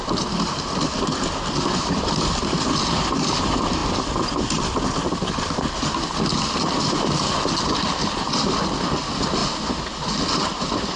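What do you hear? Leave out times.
Risdon Euro Spring dog sled running over packed snow: a steady scraping hiss from the runners with many small knocks and rattles from the sled and the dogs' feet.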